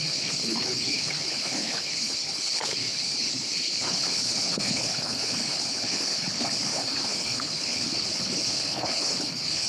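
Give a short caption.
Cicadas buzzing in a steady high-pitched chorus. A few sharp knocks and light splashes come from a small inflatable dinghy being rowed, its outboard motor not running.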